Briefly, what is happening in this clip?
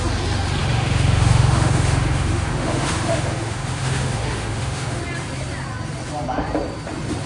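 Street traffic.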